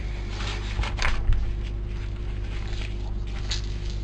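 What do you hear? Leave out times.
Paper pages of a handmade journal being turned and handled: soft rustles and scattered page flicks and taps.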